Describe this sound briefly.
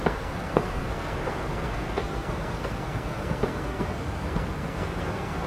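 Steady outdoor rumble of road traffic and engines.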